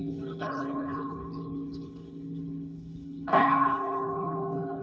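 Large bronze church bells struck by rope-pulled clappers in the bell tower: two lighter strikes about half a second apart near the start, then a much louder strike about three and a half seconds in, each left ringing with a long, steady hum.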